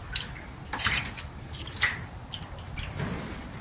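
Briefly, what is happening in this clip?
Water tipped from a plastic cup onto a sheet-metal valley gutter, faintly splashing and trickling as it spreads and runs down the metal, with scattered small drips and spatters.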